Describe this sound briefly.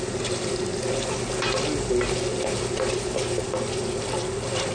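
Chicken pieces sizzling in sauce in a pot while being stirred.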